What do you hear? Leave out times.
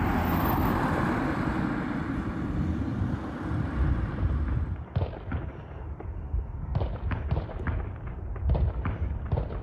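A vehicle passes close by.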